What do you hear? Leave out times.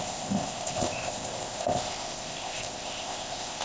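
Aerosol spray paint can spraying in two bursts.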